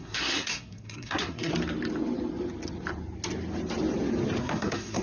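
Hotel room door being unlatched and opened: sharp clicks and knocks of the handle and latch, the loudest about half a second in and more spread through the rest, over a steady low hum.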